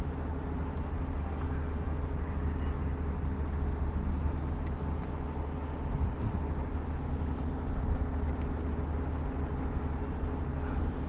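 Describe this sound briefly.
A steady low mechanical hum and rumble with a few steady tones in it, and a few faint clicks of hands and tools working in the open radar scanner housing.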